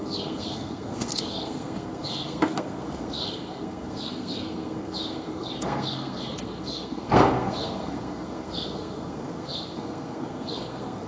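A small bird chirping over and over, short high chirps about twice a second with a few brief pauses, over a steady low hum. A single sharp knock about seven seconds in is the loudest sound, with a fainter click about two seconds in.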